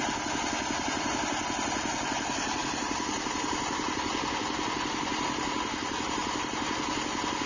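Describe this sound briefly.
Stationary engine running steadily, belt-driving a table circular saw as a teak log is fed through the blade.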